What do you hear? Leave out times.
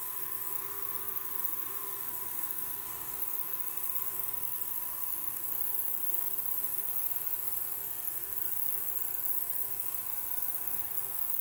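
Benchtop ultrasonic cleaner switching on and running, with two stainless-steel containers standing in its water bath.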